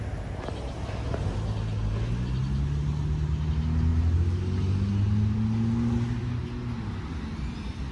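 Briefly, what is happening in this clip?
A car driving by.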